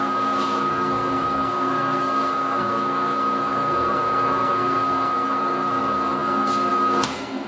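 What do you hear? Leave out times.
Milling machine spindle running steadily with a high whine while holes are bored and chamfered in bar stock.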